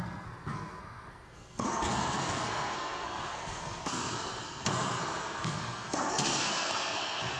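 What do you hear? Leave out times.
Racquetball rally: a hollow rubber ball struck by racquets and smacking off the walls and floor again and again, each hit echoing in the enclosed court.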